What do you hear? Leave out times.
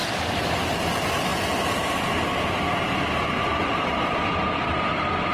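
CAF AS-2014 metro train running into an underground station and slowing along the platform.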